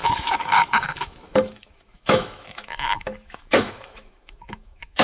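Machete chopping a green bamboo pole: a quick flurry of lighter strikes, then three hard chops about a second and a half apart, each leaving a short ringing note.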